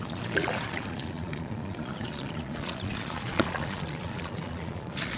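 Shallow stream water trickling and lapping at the bank, a steady low wash, with one short tap about three and a half seconds in.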